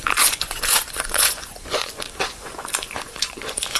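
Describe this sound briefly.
Chewing and crunching of a person eating rice and curry by hand.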